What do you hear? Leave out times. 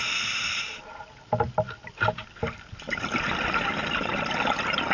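Scuba diver breathing through a regulator underwater.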